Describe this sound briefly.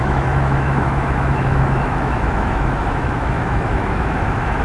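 EMD F40PH diesel-electric locomotive approaching at the head of a commuter train.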